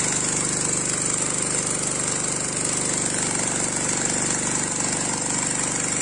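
Small portable petrol-engine water pump running steadily at a constant speed, with the rush of water gushing from its outlet pipe.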